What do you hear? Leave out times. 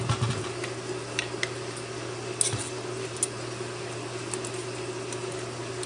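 Hand screwdriver driving a small screw to fasten a metal plate to a servo arm: scattered light clicks and taps of metal parts being handled.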